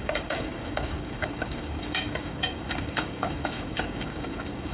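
Steel spoon scraping and clinking against a perforated stainless steel strainer as cooked tamarind and date pulp is pressed through it to strain out the seeds. The clicks and scrapes come irregularly, several a second.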